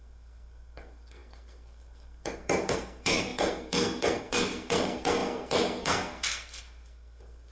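Claw hammer striking a chisel to chip out ceramic wall tile around a shower valve: a run of about a dozen sharp, ringing strikes, about three a second, starting about two seconds in and lasting some four seconds.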